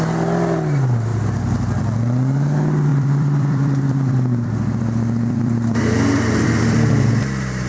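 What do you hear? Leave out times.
Land Rover Discovery engine revving up and down several times as the 4x4 drives through deep mud ruts.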